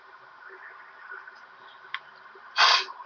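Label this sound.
breath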